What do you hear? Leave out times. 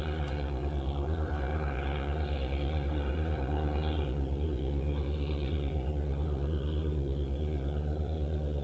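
Steady low throb of a squid-fishing boat's diesel engine heard across the water.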